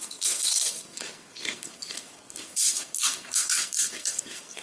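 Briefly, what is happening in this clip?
Crisp, hollow panipuri (golgappa) shells crunching in the mouth as they are chewed, in repeated bursts of sharp crackling with short pauses between.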